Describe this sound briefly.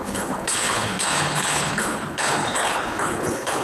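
Table tennis rally.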